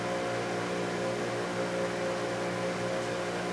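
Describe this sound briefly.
Electric motor of a woodworking machine running steadily at a constant pitch, an even hum with a hiss over it.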